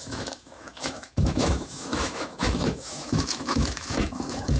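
Plastic wrapping rustling and cardboard and foam packing scraping as hands work a packaged desktop computer out of its shipping box, with a few sharp knocks in the second half.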